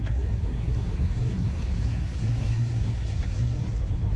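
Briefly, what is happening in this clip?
Steady low rumble of a car driving slowly, with a few faint, irregular clicks over it.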